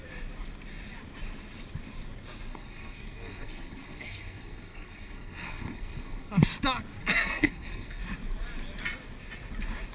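Low rustling and handling noise from crawling over a rope cargo net on a metal frame, with a few sharp knocks about six and a half seconds in.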